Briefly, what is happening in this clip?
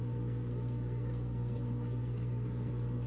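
Water from an aquarium waterfall feature trickling and splashing steadily into the tank, with scattered faint drips, over a steady low hum.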